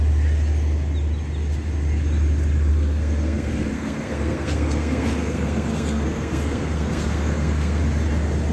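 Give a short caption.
Steady low diesel hum of a standing SRT express passenger train.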